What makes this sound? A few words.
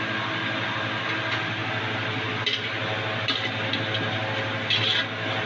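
ladle and pot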